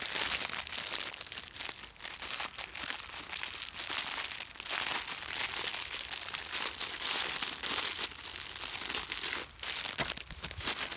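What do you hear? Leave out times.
Pine cones burning as fuel in a clay shichirin charcoal grill, crackling in a dense, continuous run of sharp crackles.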